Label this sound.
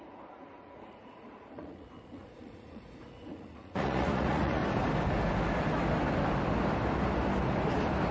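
traffic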